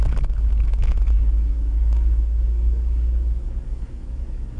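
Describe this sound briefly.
Deep rumble of a car driving, engine and road noise, picked up by a dashboard camera inside the cabin.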